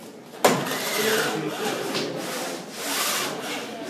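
Roll-down projection screen being lowered over a whiteboard: a sharp clack about half a second in, then about three seconds of rubbing, scraping noise as the screen unrolls.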